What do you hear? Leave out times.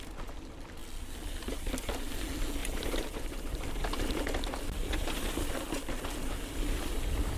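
Mountain bike being ridden on a dirt trail: tyre and trail noise with knocks and rattles from the bike, over a deep rumble. A few sharp clicks come first.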